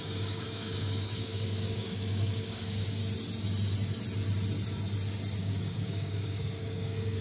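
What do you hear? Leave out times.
Steady running hum of industrial machinery.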